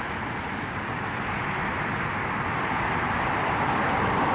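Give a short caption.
Road traffic noise.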